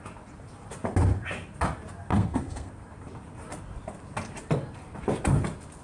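A football being kicked and thudding against a concrete block wall, a series of sharp thuds at irregular intervals, the loudest about a second in.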